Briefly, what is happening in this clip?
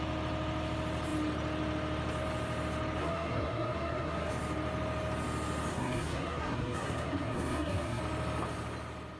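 Tractor-mounted backhoe working: the tractor's diesel engine running hard under load with a steady whine from the hydraulics as the boom and bucket are worked by the control levers.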